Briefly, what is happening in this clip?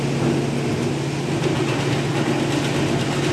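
A machine running steadily with a constant low hum.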